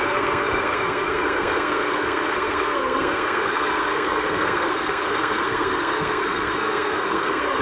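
Flipkart SmartBuy mixer grinder running at full speed on its newly fitted motor, a steady high whine over a loud whirring rush, with the pitch dipping briefly twice, about three seconds in and near the end. It is running properly now that the faulty motor has been replaced.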